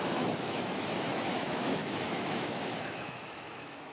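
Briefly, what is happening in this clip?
Tohoku Shinkansen high-speed trains passing at speed: a broad rushing roar of air and rails swells to a loud peak, drops away.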